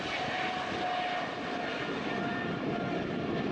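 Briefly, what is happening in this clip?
Emirates Boeing 777 twin-engine jet climbing out after take-off, its engines at take-off thrust. A loud, steady jet roar carries a whine that slowly falls in pitch.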